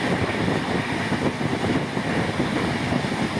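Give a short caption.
Steady running noise of a moving LHB-coach passenger train, heard from an open door or window of the coach: a continuous rumble of wheels on the rails.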